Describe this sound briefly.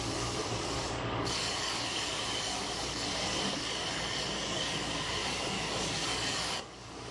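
CNC plasma cutter's arc cutting sheet metal.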